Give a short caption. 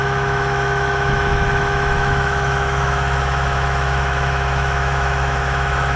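Cat 279D compact track loader's diesel engine running steadily, heard from inside the cab as a constant hum.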